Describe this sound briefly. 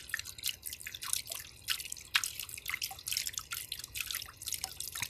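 Water from a small submersible-pump patio fountain spilling and dripping back into its water-filled tub: a steady patter of irregular drips and splashes.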